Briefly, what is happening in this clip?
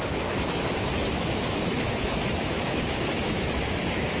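Waterfall rushing through a narrow rock chute, a steady roar of whitewater.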